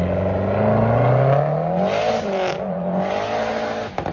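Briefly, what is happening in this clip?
Car engine running and being revved several times, its pitch rising and falling with each rev.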